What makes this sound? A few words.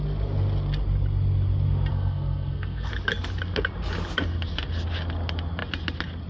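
mechanical hum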